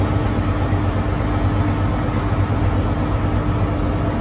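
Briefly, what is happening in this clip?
Steady low hum and drone of a stationary Intercity 125 (HST) train: its idling diesel power car and onboard equipment, heard from inside the carriage.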